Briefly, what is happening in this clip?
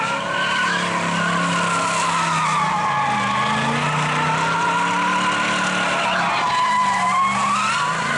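Pontiac Trans Am doing donuts: continuous wavering tire squeal from the spinning rear tires over the V8 engine held at high revs, its pitch rising and falling again and again as the car circles.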